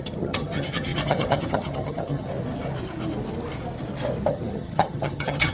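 Metal spoon scraping and tapping around the edge of a tortilla in a frying pan as it is shaped and sealed: a run of faint, quick scratches and clicks.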